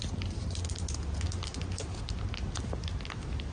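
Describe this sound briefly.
Cat chewing and biting at a meat-stick treat held in its plastic wrapper: scattered small clicks and crinkles of the packet.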